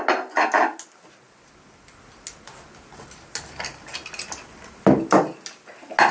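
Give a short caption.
Metal parts of a dog wheelchair clicking and clattering as the side extender tubes are worked out of the frame and set down.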